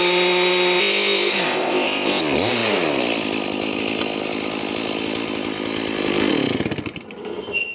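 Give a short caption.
Stihl two-stroke chainsaw in an Alaskan chainsaw mill running steadily at full throttle, ripping lengthwise through a Douglas fir burl.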